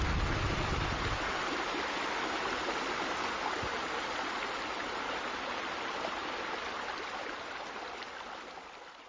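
Steady rushing of running water, like a stream or spilling pool water, with a low rumble under it that drops out about one and a half seconds in. The water fades out gradually and stops just before the end.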